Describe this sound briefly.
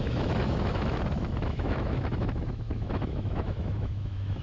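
Heavy wind buffeting on the microphone over a Yamaha Tracer 900's inline three-cylinder engine running steadily underneath.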